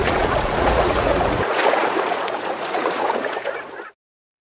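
Harbour water ambience: water lapping and gurgling with a few faint knocks, fading out about four seconds in.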